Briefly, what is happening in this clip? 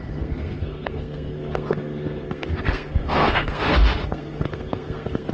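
Steady low hum of a boat motor.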